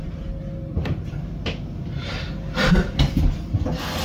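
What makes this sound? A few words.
water tap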